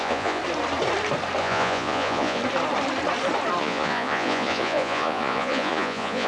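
Splashing from children kicking across a pool on kickboards, under the steady chatter and calls of a crowd of spectators.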